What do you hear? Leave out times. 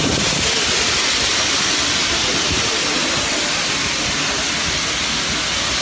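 Natural gas escaping under pressure from a split underground supply pipe.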